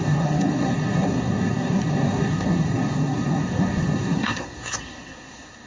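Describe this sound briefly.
Myford ML7 lathe running steadily while a parting tool cuts through steel bar stock.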